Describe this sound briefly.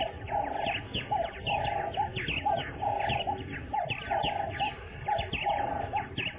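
Birds calling in steady, rapid repetition.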